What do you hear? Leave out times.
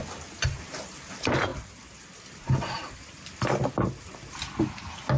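Heavy meat cleaver chopping into a raw lamb leg on a thick wooden cutting board.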